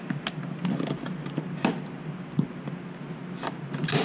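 A hand cutter biting into a 3D-printed plastic body shell: scattered small clicks and creaks of the plastic, with two sharp cracks, one about two seconds in and one near the end.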